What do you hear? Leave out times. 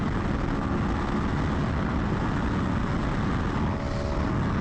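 Yamaha R1 sport bike at highway speed: a steady loud rush of wind over the microphone with the inline-four engine humming underneath.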